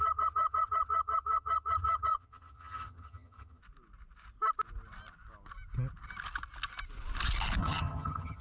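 Goose calls: a fast, even run of clucks, about seven a second for the first two seconds, then scattered honks. Near the end comes a loud burst of rustling as the layout blind is thrown open.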